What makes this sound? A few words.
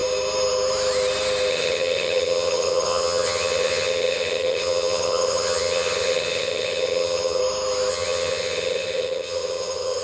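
motor noise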